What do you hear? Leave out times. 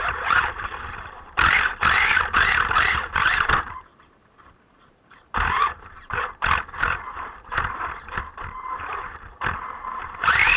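Electric RC car's motor whining in repeated throttle bursts, its pitch rising and falling, heard close from a camera mounted on the car, with clicks and knocks from the car over the deck boards.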